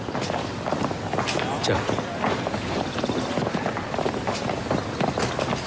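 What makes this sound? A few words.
footsteps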